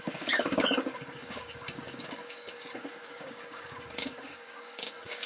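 A toddler's brief high, squeaky vocal sounds about half a second in, then a few sharp clicks of a spoon against a plastic tray.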